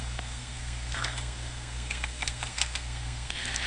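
Computer keyboard being typed on: a scattered run of light keystrokes spelling out a word, over a steady low electrical hum.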